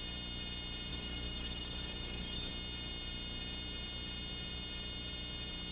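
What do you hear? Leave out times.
Steady static hiss from a blank stretch of videotape, strongest in the highs, with a low hum and faint fixed tones underneath.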